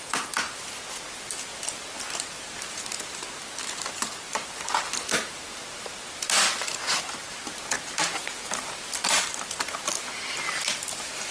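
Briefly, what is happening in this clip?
Snap-on plastic trim bezel above a Toshiba Satellite L755D laptop's keyboard being pried up with a knife blade: scattered sharp clicks and snaps as its clips let go.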